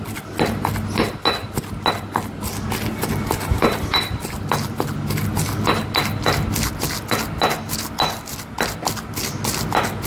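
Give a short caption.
Granite pestle pounding chili curry paste in a granite mortar.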